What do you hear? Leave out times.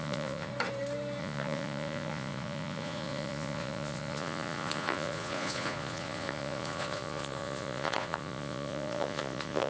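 5-tonne JCB mini excavator's diesel engine running under load with a steady, slightly wavering hydraulic whine. Over it come repeated sharp cracks and snaps of tree roots breaking as the Scorpion grab tears a stump out of the ground.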